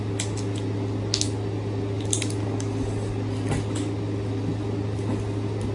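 Scattered light clicks and crinkles from handling and eating gummy candy, over a steady low hum.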